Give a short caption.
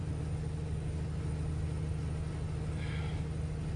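Semi truck's diesel engine running steadily at highway speed, heard from inside the cab as a deep, even drone over road noise.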